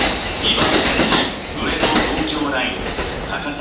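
A public-address voice announcement over station platform noise.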